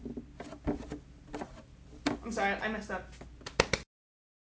Barefoot Walking Footsteps on Wood
Foley recording of a barefooted person walking on hardwood floors.
hardwood, barefeet, foot, bare-feet, barefoot, feet, step, creaky, walk, footsteps, foley, bare-foot, floor, squeaking, wood, steps